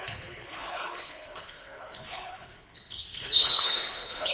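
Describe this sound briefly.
Live basketball game sounds in a gymnasium: the ball bouncing on the hardwood court and indistinct voices from players and the bench.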